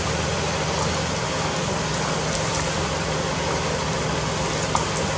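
A steady low engine hum with a hiss over it, cutting off abruptly near the end.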